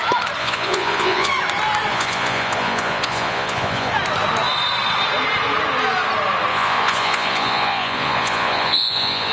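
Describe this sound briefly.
Indoor volleyball match: a volleyball being hit and bouncing on the court at irregular moments, over a continuous mix of players' and spectators' voices, shouts and calls.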